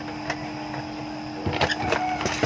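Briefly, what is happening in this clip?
Screwdriver and screws clicking against the metal case of a Pensonic DVD player as its cover is screwed shut, with a few sharp clicks.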